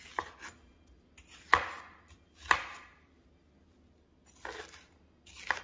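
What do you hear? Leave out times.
Chef's knife chopping onion and green bell pepper on a bamboo cutting board, in irregular strikes.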